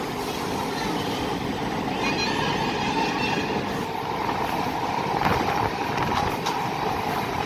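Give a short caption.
Chennai MRTS electric local train running on elevated track, heard from the coach doorway: steady noise of wheels on rails and rushing air.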